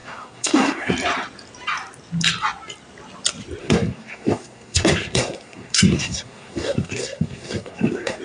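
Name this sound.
chewing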